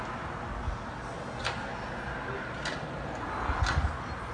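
Pliers working at the small wire connections of an opened bug zapper, giving a few light metallic clicks, the loudest cluster about four seconds in, over steady workshop room noise.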